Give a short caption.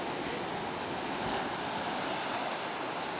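Ocean surf.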